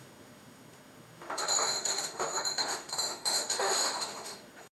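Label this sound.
clatter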